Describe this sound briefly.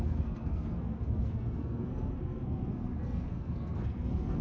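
Inside a 2020 Isuzu Erga city bus: its diesel engine and drivetrain running as the bus drives, with the engine's pitch rising and falling.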